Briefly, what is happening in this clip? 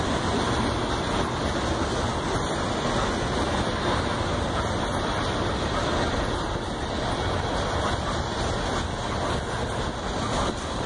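Freight train cars rolling past close by, a steady loud noise of wheels on rails.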